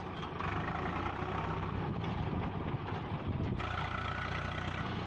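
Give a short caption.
Swaraj 744 FE tractor's three-cylinder diesel engine running under load, towing a heavily loaded two-wheeled trolley. The engine note stays steady but shifts up and down in pitch several times as the tractor pulls.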